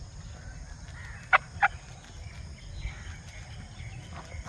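An Aseel hen, held in the hands, gives two short clucks about one and a half seconds in, over a low rumble.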